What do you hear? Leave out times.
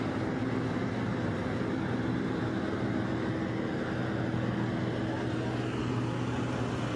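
Steady loud roar and hum of jet airliners and ground-support vehicles running on an airport apron.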